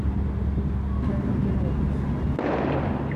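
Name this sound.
engine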